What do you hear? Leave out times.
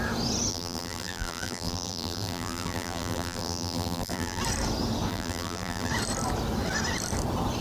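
Birds calling and chirping in short, wavering calls.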